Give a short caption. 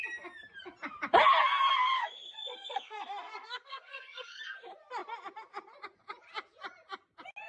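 Several women and girls laughing hysterically in fits of rapid pulsed laughter.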